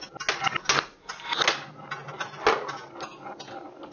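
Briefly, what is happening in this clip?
Toy clatter.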